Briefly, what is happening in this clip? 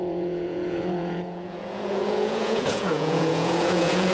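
Mini Cooper S race car's four-cylinder engine revving hard up the climb.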